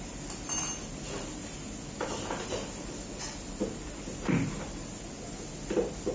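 Scattered light clicks and knocks from handling office-chair parts and metal screws, with one sharper knock about four and a half seconds in.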